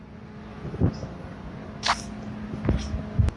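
A few soft, irregular thumps, the footsteps of someone walking on a concrete floor, with a brief hiss about halfway through over a faint steady hum.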